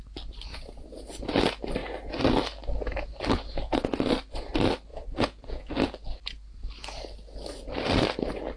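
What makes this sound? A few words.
ice chewing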